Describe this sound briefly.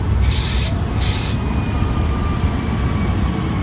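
Alstom Régiolis regional train passing close by and pulling away, its rolling rumble fading while a thin whine slides down in pitch.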